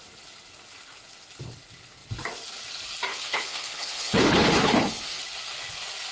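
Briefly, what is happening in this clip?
Marinated pork pieces frying in hot oil in a pot.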